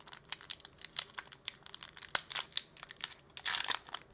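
Foil wrapper of an Upper Deck hockey card pack crinkling in the hands and being torn open, with a denser tearing rustle about three and a half seconds in.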